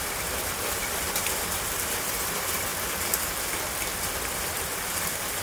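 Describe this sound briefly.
Steady rain falling in a thunderstorm, an even continuous hiss.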